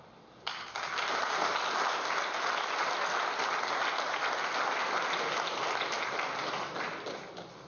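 A crowd applauding, breaking out suddenly about half a second in and dying away near the end.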